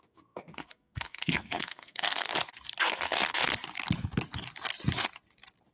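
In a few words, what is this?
card pack wrapper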